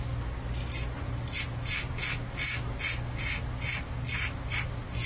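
RazoRock Lupo .95 double-edge safety razor cutting stubble on the neck in short, quick strokes, a faint scratchy rasp about three times a second.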